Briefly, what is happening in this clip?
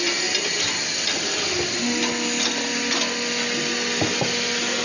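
Steel grating welding machine at work.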